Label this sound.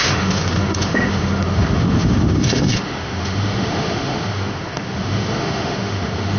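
pickup truck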